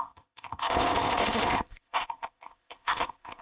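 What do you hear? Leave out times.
Socket ratchet clicking as it backs out the 13 mm bolt that holds the exercise bike's crank arm.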